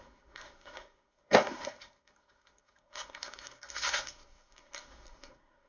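Handling noise from opening a small black cardboard trading-card box and pulling out a plastic-wrapped card: one sharp crackle about one and a half seconds in, then a stretch of plastic crinkling a little after the middle.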